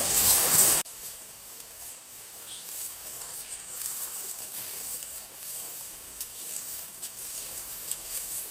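A steady noisy hiss that cuts off abruptly about half a second in, then faint crinkling and rustling of a plastic seedling polybag being squeezed in the hands to loosen a chili seedling.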